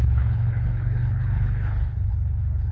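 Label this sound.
bird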